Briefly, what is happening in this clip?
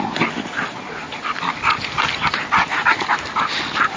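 Two Labrador-type dogs playing tug-of-war over a stick, making dog play noises.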